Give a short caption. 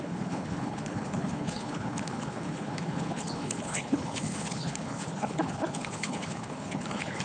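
Jersey Giant chickens clucking quietly as they forage.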